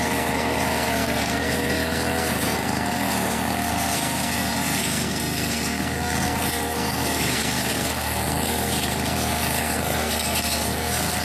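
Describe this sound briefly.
Backpack petrol brush cutter running continuously while cutting grass and weeds, its engine pitch dipping and rising as the load changes.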